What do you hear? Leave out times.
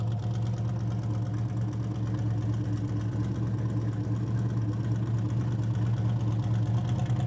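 Twin-turbocharged 427 LS-based V8 in a Buick Skylark idling steadily.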